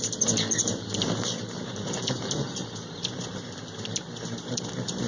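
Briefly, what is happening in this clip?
Several hummingbirds hovering at a nectar feeder, with the buzzing hum of their wings and many quick high-pitched ticks.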